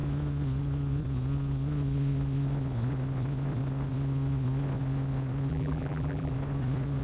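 Parrot quadcopter drone's electric motors and propellers running at a steady hover hum, with a high thin whine over it and small dips and wobbles in pitch as the motors adjust.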